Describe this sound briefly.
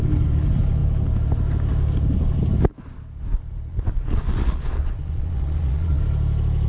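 A vehicle engine idling steadily, with a few sharp metal clicks and clanks.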